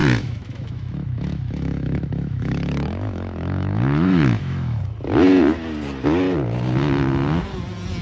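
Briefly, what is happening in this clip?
Honda CRF450RW factory motocross bike's 450 cc single-cylinder four-stroke engine revving up and down repeatedly as it accelerates, shifts and backs off around the track.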